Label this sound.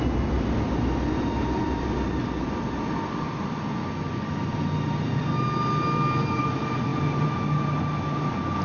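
music drone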